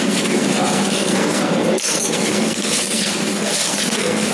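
Plastic bubble-wrap packaging crinkling and rustling as it is cut with a knife and pulled off a small box, with small clicks and scrapes.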